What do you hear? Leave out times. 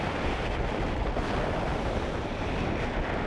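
Strong wind buffeting the microphone: a loud, steady rushing noise.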